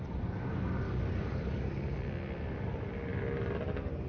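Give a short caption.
Street traffic passing close by.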